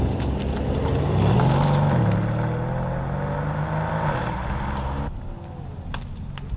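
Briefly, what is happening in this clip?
Performance cars accelerating hard away one after another, among them a Ferrari 488 V8 and a Porsche 911 GT3 flat-six. Each engine revs up through the gears in rising sweeps that drop back at every shift, and the sound cuts abruptly from one car to the next.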